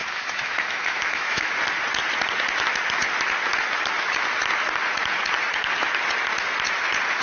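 Audience applauding: a dense, steady clapping that swells up over the first second and then holds, with a few sharp individual claps standing out close by.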